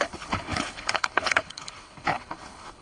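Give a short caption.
Clear plastic blister of a Hot Wheels card pack being pushed and peeled open.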